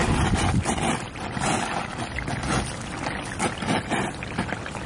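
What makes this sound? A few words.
frying pan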